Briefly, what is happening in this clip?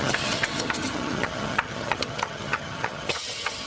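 Ormac pneumatic shoe-lasting machine working a shoe's toe over the last: a steady machine hum full of clicks and clatters from its pincers.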